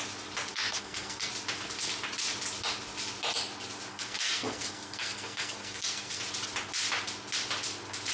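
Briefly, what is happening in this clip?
A utensil clinking and scraping against a stainless steel pot as a thick food mixture is stirred, in irregular knocks and clicks, over a steady low hum.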